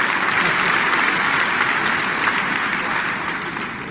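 A large audience applauding, the clapping gradually dying away.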